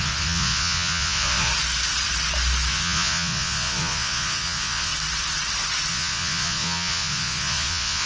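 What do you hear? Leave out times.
Stir-fry noodles, cabbage, carrots and meat sizzling steadily in a hot non-stick pan as they are tossed and stirred with a spatula, with a few faint scrapes of the spatula against the pan.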